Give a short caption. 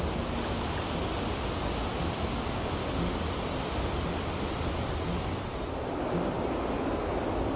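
Water pouring over a low-head dam spillway: a steady, loud rushing roar of falling water.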